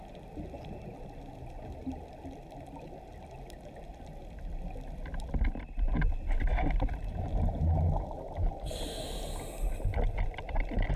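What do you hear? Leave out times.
Scuba diving sounds heard underwater through a camera housing.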